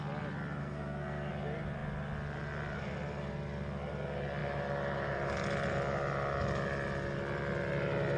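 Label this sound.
ultralight aircraft engine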